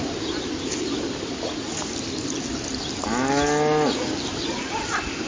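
A single low, drawn-out animal call, rising at its start and then held for just under a second, about two and a half seconds in. Faint high chirps sound on and off behind it.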